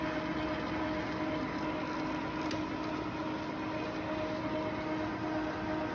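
Mori Seiki 15" x 32" engine lathe running under power in threading feed: a steady mechanical run with a constant whine from the headstock and feed gearing. One sharp click comes about two and a half seconds in.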